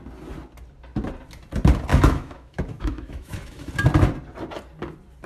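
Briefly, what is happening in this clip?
Rustling and knocking from a handheld phone being moved about.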